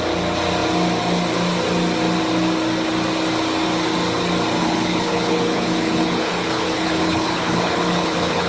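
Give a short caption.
A rack of Copeland refrigeration compressors running together: a loud, steady mechanical hum with several held tones, one of them a strong mid-low drone.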